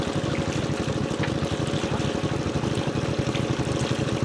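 Engine-driven water pump running steadily with a fast low throb, while water gushes from its outlet hose through a bamboo trap into a fish basket.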